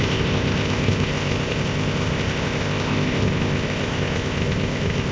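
Hyundai petrol tiller engine running steadily and evenly after being started, its revs held down by the refitted governor spring instead of racing.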